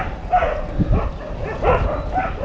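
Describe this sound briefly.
Stray dogs barking and howling, with drawn-out, wavering cries.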